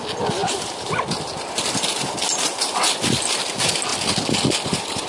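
Footsteps crunching irregularly through thin snow over frozen stubble, getting denser and louder about two seconds in.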